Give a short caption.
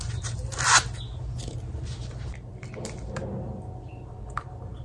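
Hands handling a small plastic case, its bead strap and packaging: scattered light clicks and rustles over a low steady hum.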